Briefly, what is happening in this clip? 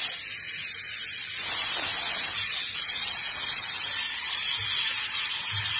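Stick (shielded metal arc) welding on steel pipe.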